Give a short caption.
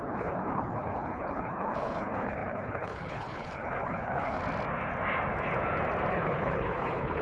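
Boeing 787-9 airliner's Rolls-Royce Trent 1000 turbofan engines on landing approach.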